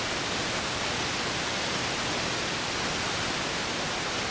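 Steady hiss of an AM receiver, an SDRplay RSP1 software-defined radio, tuned to an empty aircraft-band channel with no squelch: static between air traffic control transmissions.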